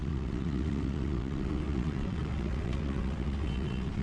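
Kawasaki Ninja H2's engine running steadily, a loud low rumble with no change in pitch.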